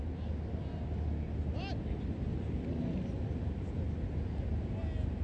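Players' distant shouts and calls across an open field, including one sharp rising shout about one and a half seconds in, over a steady low rumble.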